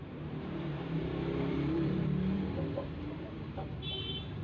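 A motor vehicle passing by, its engine noise swelling to a peak about one and a half seconds in and then fading. A brief high-pitched chirp sounds about three and a half seconds in.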